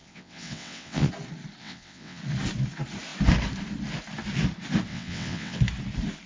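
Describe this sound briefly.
Irregular clicks, scrapes and knocks of hand work close to the microphone, with bouts of low thudding and rumbling.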